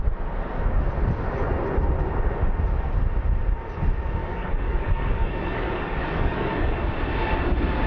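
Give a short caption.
Boeing 787 jet airliner climbing out after takeoff at full thrust.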